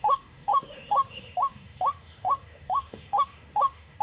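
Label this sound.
waterhen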